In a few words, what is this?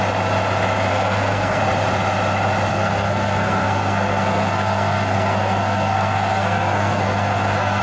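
tractor engine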